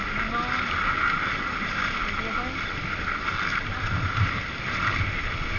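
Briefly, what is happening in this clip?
Dog sled gliding over packed snow: a steady hiss of the runners with a low rumble from the sled's motion.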